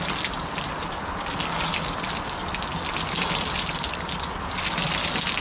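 Ice water overflowing the rim of a wheelie bin and splattering onto the ground as a man sinks lower into it: a steady patter of drips and splashes.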